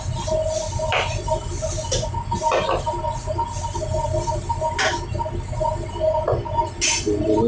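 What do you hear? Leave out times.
Kitchen knife slicing a tomato on a plastic cutting board: about ten sharp, irregular knocks of the blade striking the board.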